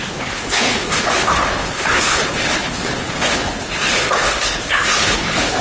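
A Hovawart taking food treats from a hand and shifting its paws on a rubber training platform: soft, irregular clicks and rustles, a little under two a second.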